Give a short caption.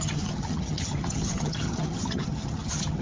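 Two Welsh corgis eating soft pieces of pork from a hand: faint, scattered chewing and lip-smacking clicks, with tongue licking.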